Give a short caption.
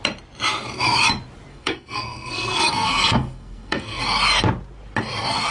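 Steel edge of an old hatchet head stroked across a wet sharpening stone. About ten separate scraping strokes, many starting with a sharp click as the blade meets the stone.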